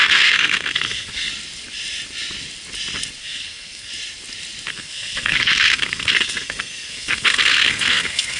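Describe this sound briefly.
Mountain bike riding over a dirt trail strewn with dry leaves: tyres crunching and the bike rattling over the ground.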